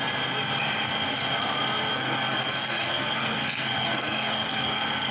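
Water spraying from a thumb-pinched garden hose onto a hanging carpet, a steady hiss and patter, rinsing the detergent out of the pile. It cuts off suddenly near the end.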